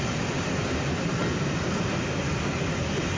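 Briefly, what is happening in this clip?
Passenger coaches rolling past on a sharp curve: steady wheel-on-rail noise with wheels squealing.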